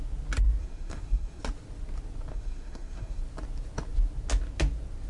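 Trading cards being flipped through by hand, giving a handful of faint, irregular clicks as cards are slid across each other in the stack.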